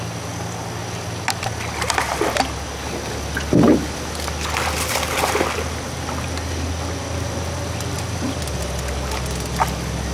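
Small fishing boat on calm water: a steady low hum, with a few sharp clicks and knocks of gear, the loudest a dull thud about four seconds in.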